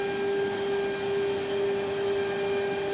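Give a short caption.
Nesting CNC router running: a steady whine from its HSD spindle over the rushing noise of the dust collection and vacuum system.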